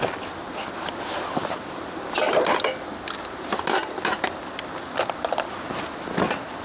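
Fishing gear being handled: a canvas pouch rustling as it is unfolded and its zip pocket opened, with a scattering of short clicks and knocks as a spinning reel and a small tackle box are taken out. A steady hiss runs underneath.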